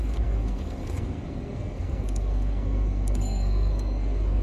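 Car driving, heard from inside the cabin: a steady low rumble of engine and tyres, with a few faint clicks and rattles.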